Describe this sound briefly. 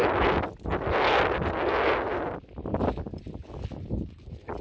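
Wind buffeting the microphone in gusts that rise and fall, with footsteps on a stony hill path.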